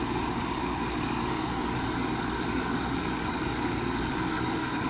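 JCB backhoe loader's diesel engine running steadily as its backhoe arm digs soil and lifts the loaded bucket.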